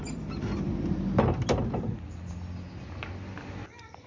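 Wooden door being pulled open, a low scraping rumble with two sharp knocks about one and a half seconds in.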